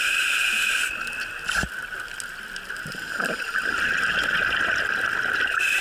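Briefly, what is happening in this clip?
Scuba diver breathing underwater through a regulator.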